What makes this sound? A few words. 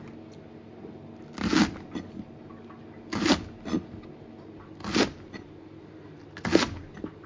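knife chopping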